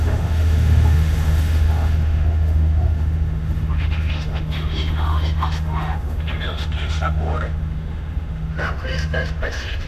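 City street traffic: a steady low engine rumble from the road, with the hiss of a passing car fading out about two seconds in. Passers-by talk close to the microphone in the second half.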